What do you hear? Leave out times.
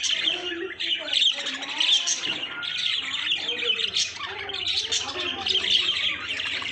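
A flock of budgerigars chattering and chirping, many short overlapping calls at once in a continuous warble.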